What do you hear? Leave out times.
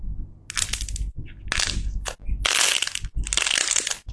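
Hands squeezing, stretching and pressing several slimes in turn, making a dense run of small crackles, pops and squishes.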